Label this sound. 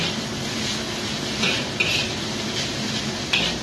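wok stir-frying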